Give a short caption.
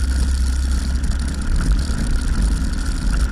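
Go-kart engine heard from an onboard camera on the kart, its high-pitched note rising and falling several times as the kart speeds up and slows through the lap. A heavy, steady low rumble of wind and vibration on the microphone lies under it.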